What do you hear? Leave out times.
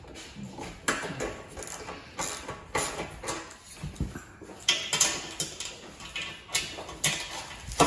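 Irregular metallic clicks and knocks from hand tools working the bolts on the mounting stands of a GT wing.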